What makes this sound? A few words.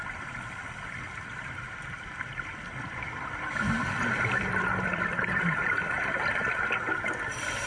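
scuba regulator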